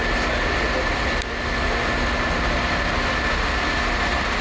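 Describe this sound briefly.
Class 37 diesel locomotive's English Electric engine running steadily, with a steady high tone held over the engine noise.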